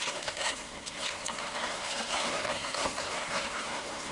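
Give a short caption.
Przewalski's horse slurping water from a shallow puddle on ice.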